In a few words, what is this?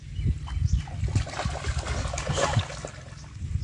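water splashing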